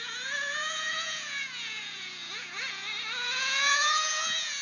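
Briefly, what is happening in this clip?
1/10-scale nitro RC sprint car's small two-stroke glow engine running at high revs as it laps the oval.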